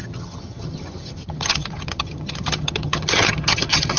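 Small plastic packet crinkling and being torn open in the fingers; the crinkling starts about one and a half seconds in and grows louder near the end.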